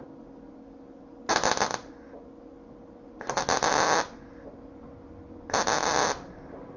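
MIG welder stitch-welding a sheet-steel patch panel onto a car's inner wheel tub: three short bursts of welding, each about half a second to a second long and a second or two apart, over a steady low hum.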